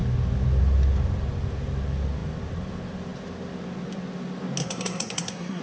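A ratchet wrench clicking quickly, about six or seven clicks in under a second near the end, as a rocker-arm adjusting nut on a Ford 289 V8 is worked while setting valve lash. A low rumble runs under the first half and fades out.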